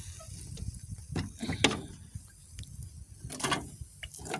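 Irregular scraping and clattering knocks of a wooden skewer against a wire grill rack as a squid is turned over charcoal, over a low steady rumble.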